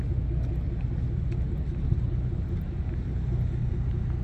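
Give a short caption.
An engine running steadily: a low rumble with a fast, even pulse.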